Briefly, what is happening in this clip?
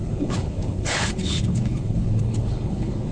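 A steady low vehicle rumble in the background, with a few short scrapes and clicks from motorcycle engine parts being handled by hand.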